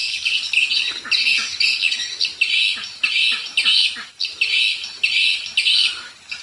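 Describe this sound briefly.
Swiftlet calls: rapid, high twittering chirps in dense bursts, almost without pause.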